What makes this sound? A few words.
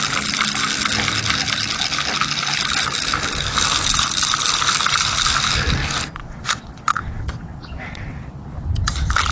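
fishing reel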